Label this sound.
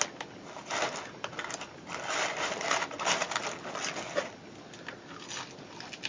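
food wrapper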